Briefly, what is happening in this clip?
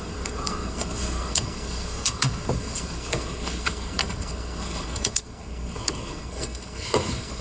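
Plastic under-dash trim panel being handled and pressed back into place, giving scattered clicks, taps and knocks of plastic.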